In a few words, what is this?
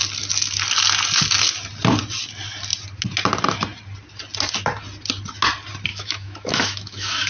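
packaging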